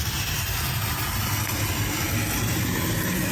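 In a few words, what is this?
utility knife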